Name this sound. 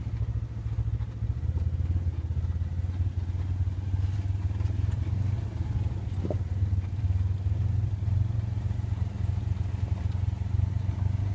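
UTV engine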